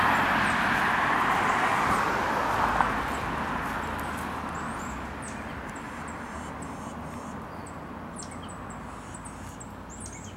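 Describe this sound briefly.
Road traffic.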